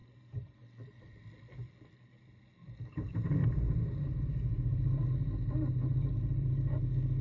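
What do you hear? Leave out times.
Jet ski engines running close by.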